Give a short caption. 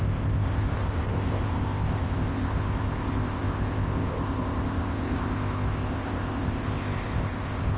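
Steady road traffic noise from cars on a wide city avenue, a continuous low rumble with no distinct events.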